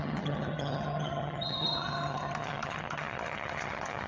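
Basketball bouncing on a hardwood court during play, with voices in a large hall. A quick run of sharp taps comes in the second half.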